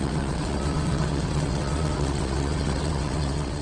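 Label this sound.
reversing alarm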